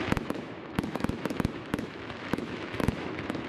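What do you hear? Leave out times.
Fireworks display: aerial shells bursting in a continuous barrage, many sharp bangs in quick succession with no pause.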